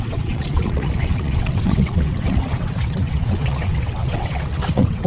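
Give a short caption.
Water lapping and trickling against the hull of a small paddled canoe moving over calm water, over a steady low rumble.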